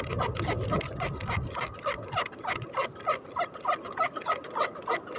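Fishing line being hauled in hand over hand, giving a quick, even run of short squeaky strokes, about four or five a second. A low rumble sits under the first two seconds.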